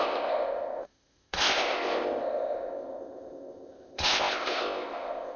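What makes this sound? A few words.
rifle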